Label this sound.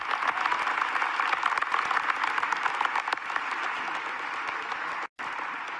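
applause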